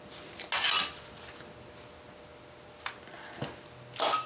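Locking pliers clamping and working the edge of a thin, warped sheet-steel engine backing plate to bend it straight: a handful of sharp metal clicks and clinks, the loudest pair about half a second in and a quick cluster near the end, with quiet between.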